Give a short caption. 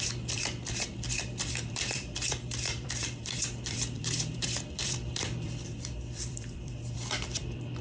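A tarot deck being shuffled by hand.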